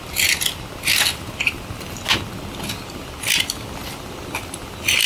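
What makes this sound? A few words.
campfire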